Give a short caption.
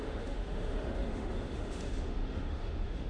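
Steady ambience of a large, busy airport terminal hall: a continuous low rumble with a faint hubbub of people moving about.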